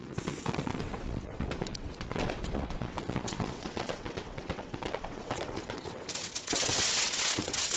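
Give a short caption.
Fireworks going off.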